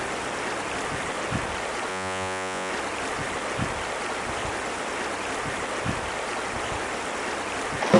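Shallow mountain river, the Azusa, flowing over cobbles: a steady rush of water with small gurgles and splashes. A few louder, sharp sounds come in near the end.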